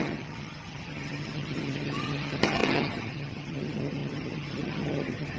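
Aerial fireworks shells bursting overhead: three sharp bangs, at the start, about halfway in and near the end, over a steady noisy background of the display.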